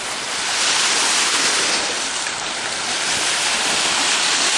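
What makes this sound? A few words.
waves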